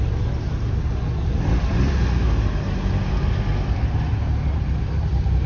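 Car engine running at low revs, a steady low drone as cars drive slowly across the grass.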